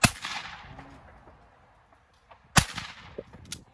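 Two shotgun shots about two and a half seconds apart, the first trailing off in a long echo.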